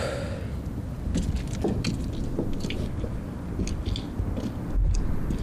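A wooden door being handled and swung shut: scattered light clicks and knocks over a low rumble, with a heavier low thump about four and a half seconds in.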